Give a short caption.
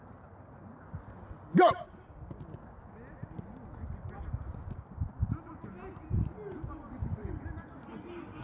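Football being dribbled on artificial turf.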